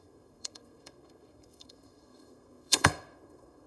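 An arrow loosed from a traditional bow about two and a half seconds in: a sudden, loud snap of the bowstring, two strikes in quick succession. A few faint clicks come before it.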